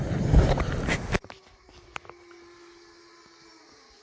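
Wind rushing over the microphone of a bass boat running across open water, cut off suddenly about one and a half seconds in. It gives way to a quiet room with a faint steady hum and a few small clicks.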